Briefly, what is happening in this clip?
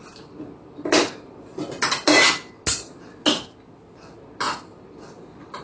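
A metal fork and spoon clinking and scraping against ceramic dishes as a meal is eaten.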